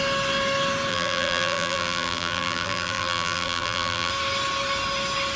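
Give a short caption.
Vacuum cleaner switching on.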